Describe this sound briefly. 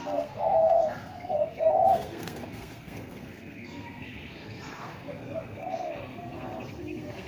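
Spotted doves cooing.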